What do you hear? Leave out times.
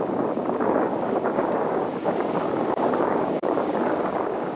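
Rough sea surf breaking on rocks, with wind buffeting the microphone: a steady rushing noise, broken by two brief dropouts late on.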